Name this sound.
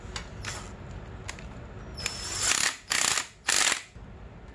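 cordless drill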